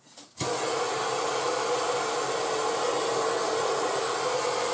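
Air-over-hydraulic pump running steadily with a loud hiss and hum, driving the 10-ton frame machine's hydraulic ram to pull on the pickup's bent frame rail. It starts abruptly about half a second in.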